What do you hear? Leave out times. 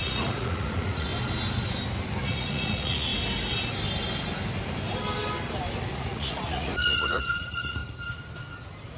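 Street traffic: a steady low rumble of passing vehicles with horns tooting again and again.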